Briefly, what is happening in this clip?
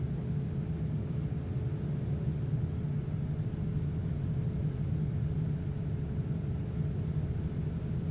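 Steady low rumble inside the cabin of a Boeing 787-9 in flight: the Rolls-Royce Trent 1000 engines and the airflow past the fuselage, heard from a window seat at the rear. A faint steady hum sits above the rumble.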